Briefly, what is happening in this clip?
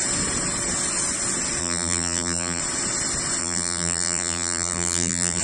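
Fire engine's water pump running steadily, a constant mechanical rush with a high whine.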